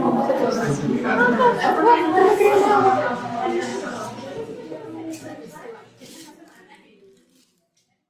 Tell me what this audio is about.
Soundscapes > Urban
Restaurant ambient sound with the coffee machine
people, food, soundscape